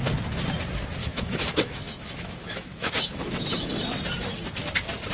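Scattered clicks, knocks and scrapes of hand work on a concrete stair step as a mason works the mortar, over a low steady rumble. There are a few faint high chirps.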